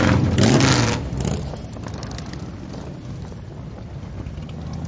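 Touring motorcycles riding past one after another. The nearest one passes loudly about half a second in, then the engine sound drops to a steadier, quieter running of the bikes further back in the line.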